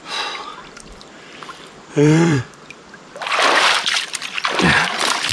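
A man's heavy breath and a short groan, then water splashing and sloshing as he wades out of a river in boots and climbs onto the bank, with a few sharp knocks near the end.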